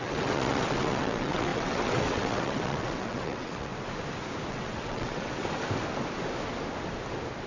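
Ocean surf breaking and washing in, a steady rushing noise that fades in at the start and slowly eases off.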